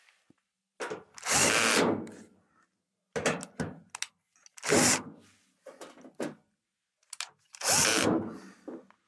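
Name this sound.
cordless drill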